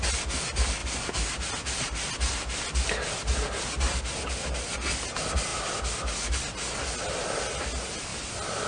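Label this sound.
rag rubbing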